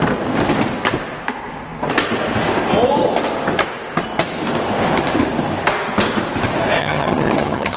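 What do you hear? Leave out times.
Skateboard riding a wooden bowl: wheels rolling with a steady noise, broken by many sharp clacks of the board and trucks hitting the wood and coping.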